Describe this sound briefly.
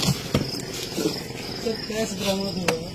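Scattered knocks and clicks as hands work at a spare wheel's tyre and rim and handle bundles of banknotes, over a steady insect trill.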